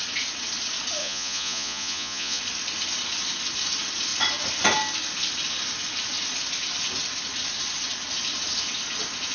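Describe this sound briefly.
Mushrooms sizzling in a frying pan.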